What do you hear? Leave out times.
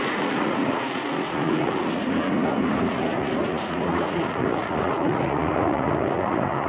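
F-22 Raptor's twin Pratt & Whitney F119 turbofans at high power as the jet pulls a hard, high-G turn: a loud, steady jet roar with a crackling edge through most of it.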